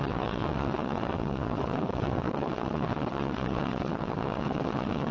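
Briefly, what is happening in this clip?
Steady wind rush on the microphone mixed with the running noise of a motorcycle riding at road speed.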